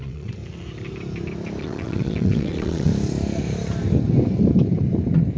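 A small engine running, growing steadily louder over several seconds, loudest in the second half, then easing off slightly near the end, like a vehicle approaching and passing.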